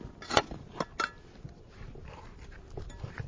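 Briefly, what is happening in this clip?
Hard metal objects clinking and knocking together in many sharp, irregular strikes, a few of them ringing briefly.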